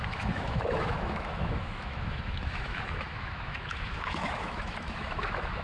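Kayak out on the water: irregular small splashes and drips against a steady low rumble of wind on the microphone.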